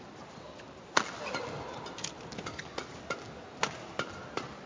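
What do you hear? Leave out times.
Shuttlecock struck back and forth by badminton rackets in a fast doubles rally: a string of sharp hits at uneven intervals.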